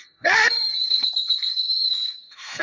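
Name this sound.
shouting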